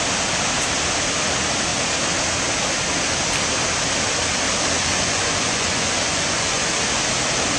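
Kahuna Falls, a tall waterfall, giving a steady, even rush of falling water.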